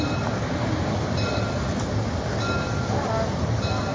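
Bäderbahn Molli narrow-gauge train running on the track: a steady low rumble with a short, ringing metallic click about every second and a quarter.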